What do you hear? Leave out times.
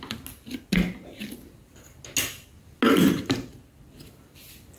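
Spatula scraping and tapping on a glass blender jar and a lid being fitted, with two sharper knocks.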